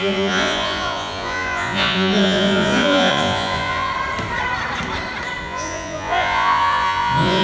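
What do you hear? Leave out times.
A basketball bouncing on a wooden gym court as players dribble, with players and spectators shouting and calling out in an echoing hall.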